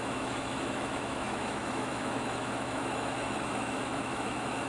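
Lampworking torch flame burning with a steady rushing roar while glass is worked in it, with a low steady hum underneath.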